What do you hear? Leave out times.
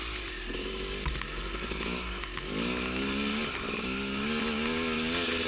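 Enduro dirt bike engine heard close up from the bike as it is ridden, the revs rising and falling again and again with the throttle.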